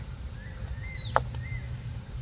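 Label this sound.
animal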